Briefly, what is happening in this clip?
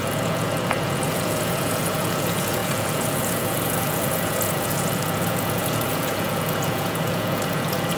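Sunflower oil sizzling steadily as sweet rice-flour fritters (seeni ariyatharam) deep-fry in a pan.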